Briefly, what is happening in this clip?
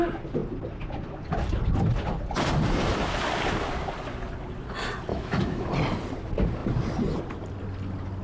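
A person jumps off a boat's bow into a lake: a few knocks on the boat.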